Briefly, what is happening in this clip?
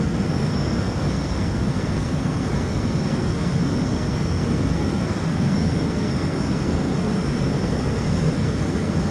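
Steady cabin drone of an ATR 72-600's twin Pratt & Whitney PW127M turboprops and propellers, heard from inside the cockpit during approach. The noise is deep and even, with a thin steady high whine above it.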